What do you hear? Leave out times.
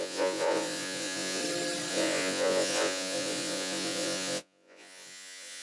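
Wooden parts being fitted together by hand: a few light knocks and clacks of wood on wood, and wood rubbing and sliding as curved ribs are pushed into notched rings, over a steady background hum.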